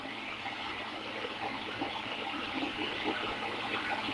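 Countertop blender running steadily, its motor whirring at a constant pitch as it churns milk, banana and ice cream into a smoothie.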